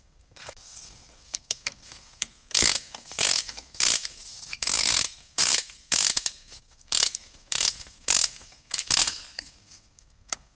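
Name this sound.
ratchet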